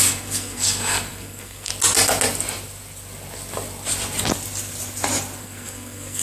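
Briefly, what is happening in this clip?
Dogs' claws clicking and tapping on a tile floor as they move about.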